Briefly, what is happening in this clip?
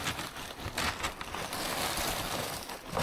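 Cardboard, paper and plastic bags rustling and crumpling as gloved hands rummage through a full plastic wheelie bin.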